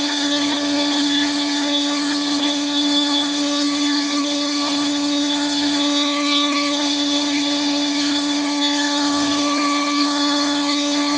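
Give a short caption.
CNC router's spindle running with a steady high whine as its bit cuts a line drawing into an MDF sheet, with fainter tones sweeping up and down as the head traces the curves.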